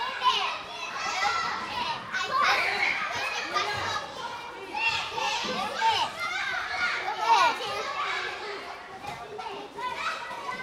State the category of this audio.
Soundscapes > Indoors